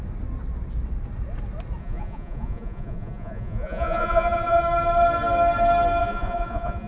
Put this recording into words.
Guard ceremony, Tourists, Sony PCM D50+ Soundman OKM II